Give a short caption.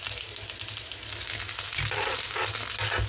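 Macaroni-and-chicken triangles shallow-frying in oil, a steady crackling sizzle.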